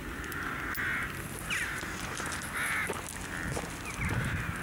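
A bird, crow-like, giving harsh cawing calls about once a second. Low crunching or rumbling noise rises near the end, from walking on the gravel path.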